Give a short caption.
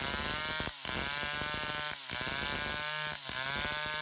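Stihl two-stroke chainsaw cutting a log, its engine revving up and down over and over in short bursts.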